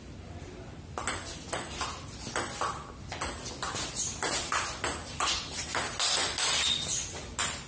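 Table tennis rally: a ping-pong ball clicking off the paddles and the table in a quick run of sharp ticks, about two to three a second. The ticks begin about half a second in and stop shortly before the end.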